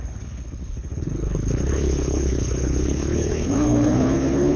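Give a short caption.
Enduro dirt bike engines running and revving, swelling and easing off repeatedly.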